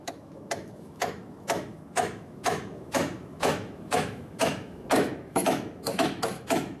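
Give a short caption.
Claw hammer driving nails into a wooden roof rafter.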